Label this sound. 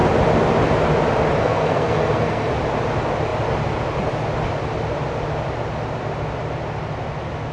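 train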